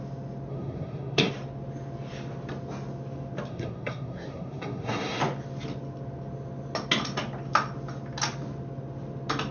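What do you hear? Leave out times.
Wooden toy train cars and track pieces clacking and knocking as a child handles them on a train table, in irregular clicks and taps, a few of them a little longer.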